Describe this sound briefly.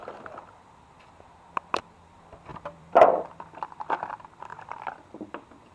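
Cardboard box and plastic packaging being handled and unpacked: rustling and scraping of card and plastic.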